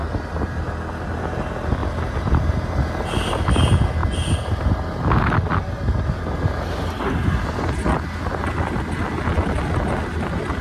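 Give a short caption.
Road noise of a moving vehicle: a steady low rumble.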